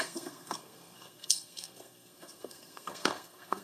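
Scattered light taps and clicks of hands handling a smartphone and its cardboard retail box on a countertop as the phone is lifted out.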